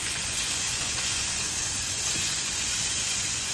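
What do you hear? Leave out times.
Raw pork belly and pork shoulder sizzling in a hot cast-iron skillet.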